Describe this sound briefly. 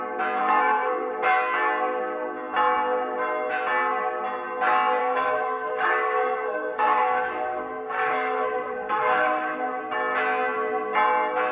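Högsäter church's bells swinging and ringing together.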